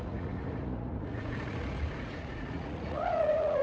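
A motor vehicle running steadily. About three seconds in, a loud, slightly wavering high tone sets in and holds for over a second.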